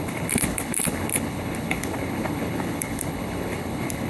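A pet mouse gnawing a crunchy treat stick: a quick run of crisp little crunches about half a second to one and a half seconds in, then a few faint ticks.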